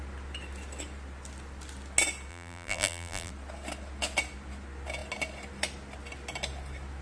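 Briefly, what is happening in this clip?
Stainless steel parts of a Bialetti Venus moka pot clinking and scraping as they are handled and the upper chamber is screwed onto the boiler. There is an uneven run of small metallic clicks and ticks.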